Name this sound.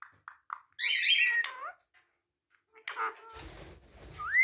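parakeet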